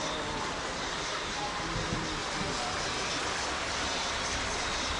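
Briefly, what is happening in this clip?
Steady rush of water running down into the slide's enclosed tube, with a few soft thumps.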